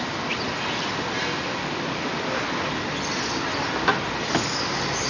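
Busy city street ambience: a steady wash of traffic noise, with two sharp clicks a little after three and a half seconds in.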